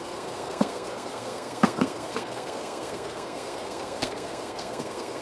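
Plastic ketchup bottle being squeezed upside down into a measuring cup: a handful of short clicks and squelches, bunched around two seconds in, over a steady faint hiss.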